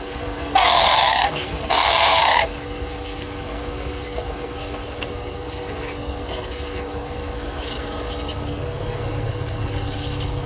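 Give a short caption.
Bush ambience.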